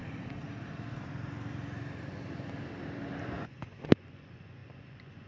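Steady low hum of road traffic that cuts off abruptly about three and a half seconds in. Soon after comes a single sharp click, the loudest sound, over a much quieter background.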